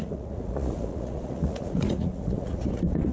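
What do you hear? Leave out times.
Handling noise.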